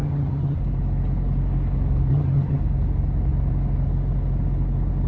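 A truck's diesel engine running at low revs, heard from inside the cab as a steady low drone.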